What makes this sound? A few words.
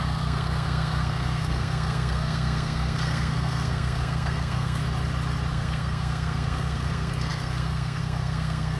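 tractor engine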